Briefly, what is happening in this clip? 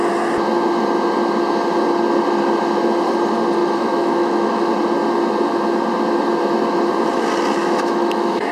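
Loud, steady mechanical drone with a constant hum, like engines or equipment idling at an emergency scene. Its tone shifts abruptly a few times.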